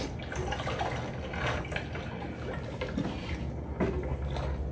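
Eating creamy chicken soup with a metal spoon: several small clicks of the spoon against the bowl and teeth, with soft wet slurping sounds, over a low steady hum.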